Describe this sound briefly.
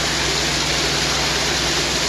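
Steady hiss over a low, even mechanical hum, typical of the air compressor running for a sandblasting setup before blasting starts.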